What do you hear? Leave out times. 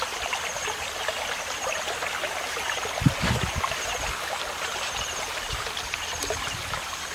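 Steady outdoor hiss.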